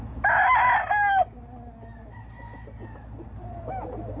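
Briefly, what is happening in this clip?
Gamecocks crowing.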